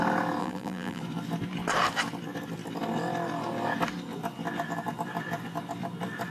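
Small two-stroke scooter engines running at low trail speed, their revs rising and falling. Sharp knocks come about two seconds in and again near four seconds as the scooter jolts over the rough dirt track.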